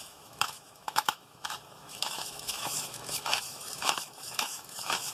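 Hand-twisted pepper mill grinding peppercorns: a string of short, dry, crunching clicks, about two a second, as the mill is turned.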